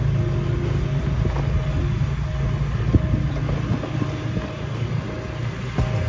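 An engine running steadily with a low drone.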